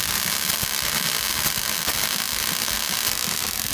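Millermatic 211 MIG welder's arc running on steel, a steady hissing crackle as the bead is laid.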